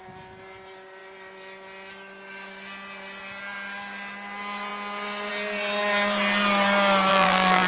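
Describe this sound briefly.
Evolution 15cc gasoline engine of a radio-controlled model airplane, turning a 13x6 propeller in flight.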